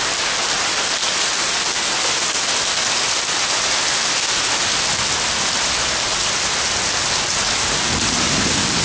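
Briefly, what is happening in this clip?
Heavy rain falling steadily, with two low rolls of thunder.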